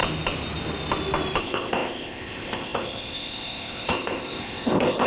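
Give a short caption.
Irregular knocks and taps of hand work on a wooden boat hull, with a thin high tone wavering up and down.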